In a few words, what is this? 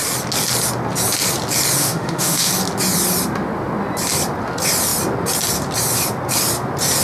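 spray can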